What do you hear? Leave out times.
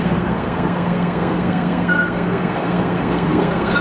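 SEPTA Kawasaki K-car streetcar pulling out with a steady low hum.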